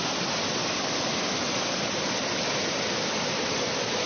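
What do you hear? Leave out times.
Stream water rushing and splashing down a steep rock slab at the head of a waterfall, close by: a steady, unbroken rush.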